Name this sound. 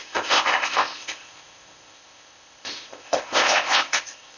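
holster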